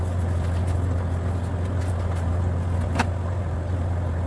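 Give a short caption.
Steady low hum.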